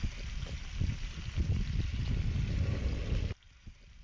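Loud wind buffeting the microphone, a heavy rumble under a hiss, that cuts off suddenly about three and a half seconds in. After it, metal tongs click lightly against a frying pan as squid rings are stirred.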